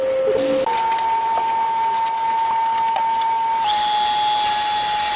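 Wood lathe running with a steady motor whine whose pitch jumps in steps, with scattered small clicks. From about halfway through, a drill bit bores into the end of a spinning padauk blank, adding a hiss of cutting wood over the whine.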